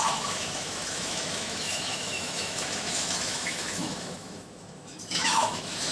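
Water poured from a steel tumbler into a pressure cooker of rice and chickpeas, a steady pouring splash that stops about four seconds in, followed by a short louder sound a second later.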